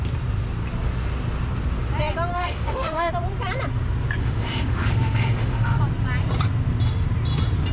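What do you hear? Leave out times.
Busy street ambience: voices chattering on and off over a steady low rumble of motorbike traffic, with a few short clicks.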